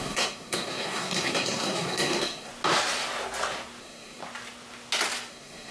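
A large cardboard box being handled and opened: a series of sharp cardboard knocks and crackly scrapes, the loudest knock about two and a half seconds in.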